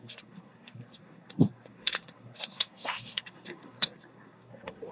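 Small Beyblade parts of a Variares D:D top clicking and tapping together as they are fitted by hand: a string of sharp clicks, the loudest about one and a half seconds in and again about four seconds in, with a short rustle of handling around three seconds.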